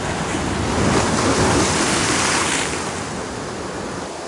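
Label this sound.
ocean waves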